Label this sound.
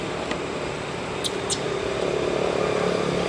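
ambient noise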